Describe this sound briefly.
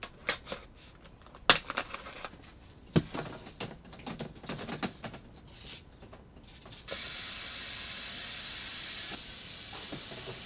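Peeled potatoes and vegetables knocking down onto a plastic cutting board.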